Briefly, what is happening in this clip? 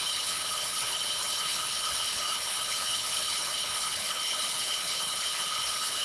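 Three-roller bicycle trainer spinning under a road bike being pedalled: a steady whine of several tones from the roller drums and tyres over a running hum.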